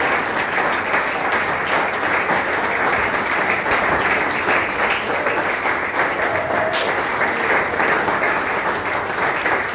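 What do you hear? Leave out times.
Audience applauding: dense, steady clapping with no break, with a few voices calling out among it.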